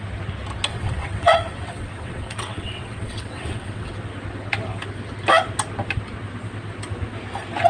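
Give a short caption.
Small clicks and taps of hands fitting bent wire pieces and a clip onto a homemade cat trap's frame, over a steady low hum.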